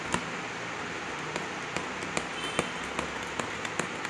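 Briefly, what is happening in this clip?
Aari hook needle tapping and punching through taut embroidery fabric.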